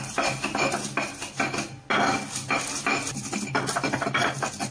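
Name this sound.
mortar and pestle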